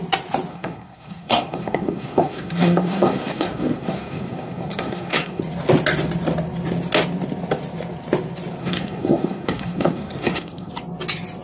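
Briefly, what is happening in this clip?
Close-up handling of small model parts: irregular sharp clicks and scrapes, and adhesive tape being pulled from the roll and wrapped around a small radio receiver.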